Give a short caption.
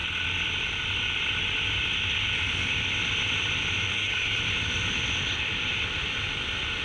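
Paramotor engine and propeller droning steadily in flight, mixed with wind rushing over the microphone.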